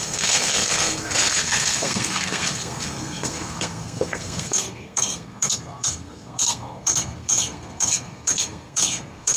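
A fork clicking against a ceramic bowl as noodles are mixed, sharp taps about two to three a second from about four and a half seconds in. Before that, a fluctuating hiss from the noodle pot on the gas stove fades out.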